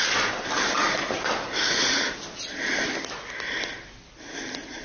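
A man's heavy breathing close to the microphone, a series of breaths in and out roughly a second apart, with a few small handling clicks.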